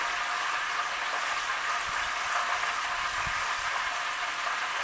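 Thick flour-seasoned pork chops frying in hot grease in a skillet: a steady sizzle and bubbling of the oil, with a couple of soft low knocks midway.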